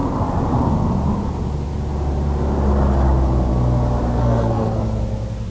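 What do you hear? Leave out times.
Low rumble with a humming motor tone from a low-flying FPV quadcopter.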